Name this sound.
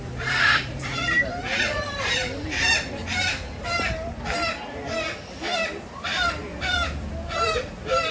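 parrot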